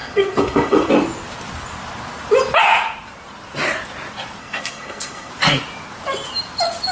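Black Labrador puppy yipping and giving small barks while playing, the loudest a single rising yelp about three seconds in; a couple of sharp knocks come between the calls.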